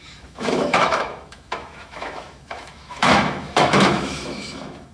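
Plastic toy trucks being moved and set down on a wooden table: a rolling, scraping noise about half a second in, then two sharp thunks a little past the middle, about half a second apart.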